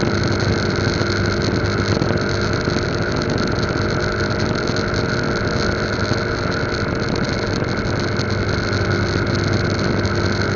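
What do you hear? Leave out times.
Yamaha Lagenda 115Z underbone motorcycle's single-cylinder four-stroke engine running steadily at highway cruising speed.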